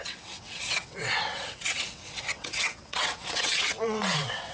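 A hand rubbing and pressing wet Rapid Set mortar into a chipped concrete step edge, heard as a quick series of gritty scraping strokes.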